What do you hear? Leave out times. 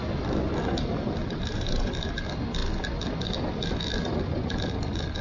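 Motorcycle riding along a narrow mountain road, its engine settling from a loud pull to a lower, steady running note, with frequent small rattles and ticks over the rumble.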